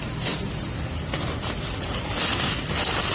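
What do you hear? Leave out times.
A mass of small dead fish sliding and pattering out of a woven plastic sack into a plastic basin, the sack rustling and crinkling in short irregular bursts.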